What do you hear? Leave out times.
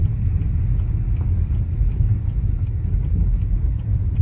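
A car driving on a gravel dirt road, heard from inside the cabin.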